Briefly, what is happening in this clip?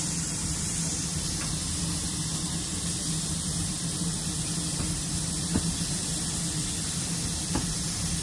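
Small saddle-tank steam locomotive on the move, heard from on board: a steady hiss of steam over a constant low rumble, with a few single sharp clicks from the running gear or rail joints.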